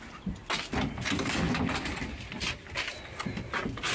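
Dogs whining behind a closed house door, mixed with short clicks and rustles as the door is reached and its knob is grasped.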